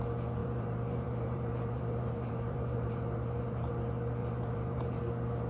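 Steady low electrical hum with an even hiss, like a fan or other mains-powered appliance running, with faint scattered ticks.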